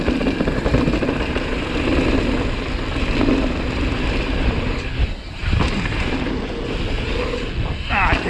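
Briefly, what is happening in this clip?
Mountain bike riding a dirt singletrack: a steady rush of tyres over dirt and roots, wind noise, and frequent knocks and rattles from the bike over bumps.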